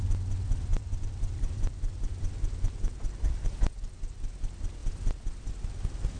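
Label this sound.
paintbrush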